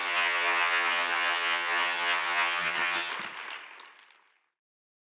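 Lecture audience applauding, a dense clapping that fades out after about four and a half seconds.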